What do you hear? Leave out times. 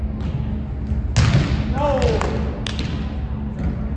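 Indistinct voices in a large hall.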